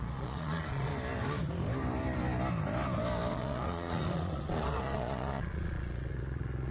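Off-road motorcycle and quad engines revving, the pitch rising and falling, with the engine sound changing abruptly about four and five seconds in.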